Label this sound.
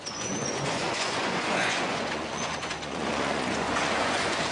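garage door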